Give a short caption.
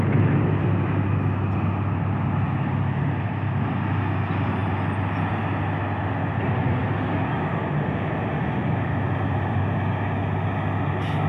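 Liugong B320 crawler bulldozer's diesel engine running steadily under load as the dozer pushes soil with its blade.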